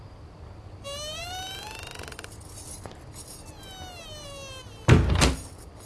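Wooden door's hinges creaking as it swings open, a long rising squeak followed by a slower falling one, then a heavy thud near the end.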